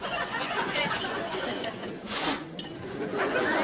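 Indistinct background chatter of several people's voices, with a short burst of noise about halfway through.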